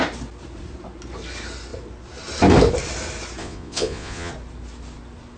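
A homemade wooden shelf frame being tipped upright, its wood knocking and rubbing. There is one heavy thump about two and a half seconds in and a sharper knock about a second later.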